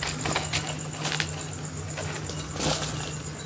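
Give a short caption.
Crickets trilling steadily at night, a high even pulsing with faint short chirps, under a few scattered light clicks and knocks.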